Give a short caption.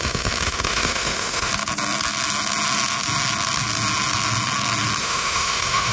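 Wire-feed welder arc crackling and hissing steadily as a bead is laid on the steel truck frame, with a few low thumps as it starts.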